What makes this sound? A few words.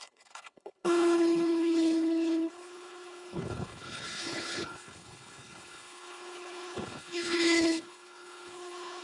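orbital sander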